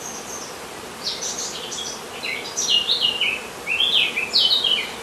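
A bird singing outdoors: a string of short, high notes, many sliding down in pitch, starting about a second in and stopping shortly before the end, over faint background hiss.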